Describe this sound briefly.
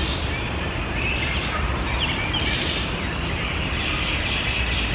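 Wild turkeys gobbling, faint, many gobbles following one another with hardly a pause.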